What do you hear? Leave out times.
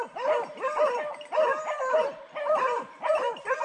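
A pack of beagles baying without a break, many short rising-and-falling cries overlapping: the hounds are holding a wild boar at bay.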